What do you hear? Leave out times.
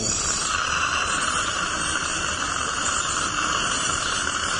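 Ultrasonic dental scaler running against the molars while scaling deposits off the teeth: a high-pitched whine with the hiss of its water spray.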